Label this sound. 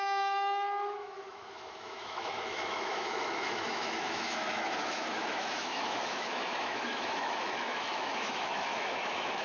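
train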